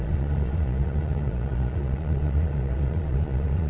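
Steady low rumble of a Jeep's engine running, heard inside the cabin.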